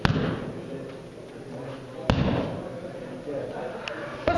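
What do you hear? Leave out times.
Boxing gloves smacking into leather focus mitts.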